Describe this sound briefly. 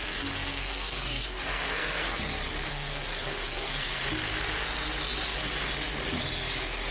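Electric angle grinder grinding a steel weld.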